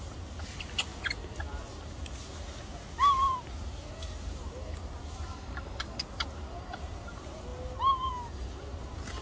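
Two short, clear coo calls from a macaque, each a single note that rises briefly and then falls away, about five seconds apart. Faint scattered clicks run between them.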